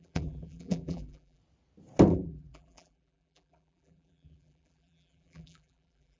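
Several knocks, then one loud hollow thump about two seconds in, of fishing gear being handled against a rowboat, followed by a few small ticks. Faint short bird chirps near the end.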